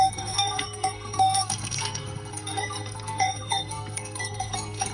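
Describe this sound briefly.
Cowbells clanking irregularly as cows walk past.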